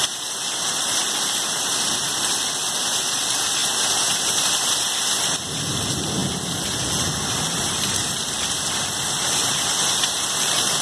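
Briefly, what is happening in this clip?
Heavy rain pouring steadily in a thunderstorm.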